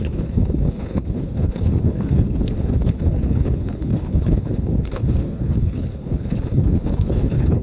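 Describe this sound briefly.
Mountain bike descending a rough dirt trail at speed, heard from a camera on the rider: a continuous loud rumble of wind buffeting the microphone, mixed with the tyres and frame rattling over bumps and ruts.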